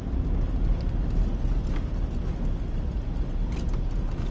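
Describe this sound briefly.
Car interior road noise while driving on a snow-packed road: a steady low rumble of engine and tyres.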